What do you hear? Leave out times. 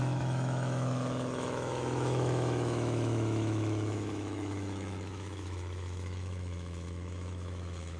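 A pulling vehicle's engine running hard under load.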